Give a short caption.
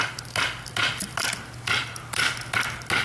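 Wooden baton striking the spine of a Bark River Bravo 1.5 knife to split a basswood stave.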